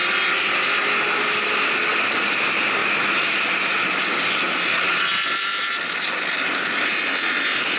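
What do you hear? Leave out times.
Motorcycle engine running at highway speed under heavy wind rush, its note climbing slowly several times as the rider accelerates.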